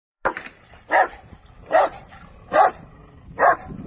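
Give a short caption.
Large shepherd dogs barking repeatedly.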